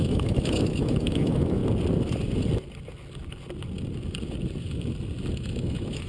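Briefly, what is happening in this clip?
Mountain bike ridden along a dirt singletrack: wind buffeting the action camera's microphone over the rumble of tyres on dirt and small rattles from the bike.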